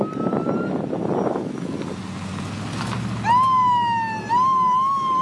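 Police siren starting up about two-thirds of the way in, sweeping up in pitch, dipping and rising again in a wavering wail. Under it run the engines of a motorcycle convoy.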